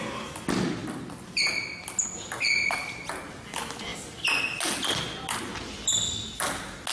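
Table tennis rally: a celluloid/plastic ping-pong ball clicking back and forth off paddles and table, each hit a sharp knock with a short ringing ping, at roughly two hits a second.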